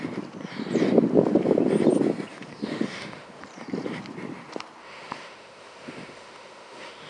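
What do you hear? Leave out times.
Footsteps on a gravelly paved lane, scuffing and crunching at an uneven pace.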